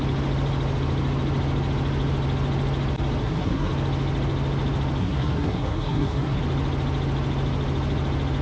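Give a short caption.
Robinson R44 helicopter in cruise flight, heard from inside the cockpit: a steady drone of its six-cylinder Lycoming piston engine and rotors, with a strong low hum.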